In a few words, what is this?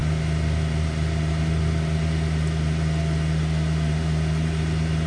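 machine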